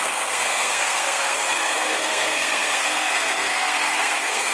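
Corded electric jigsaw cutting through a wooden board. It starts abruptly and runs steadily, its high whine falling slightly in pitch near the end.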